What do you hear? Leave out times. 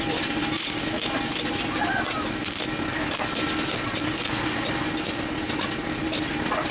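Stick (arc) welding with a thin electrode rod on a steel bowl: the arc crackles and sizzles irregularly over a steady hum.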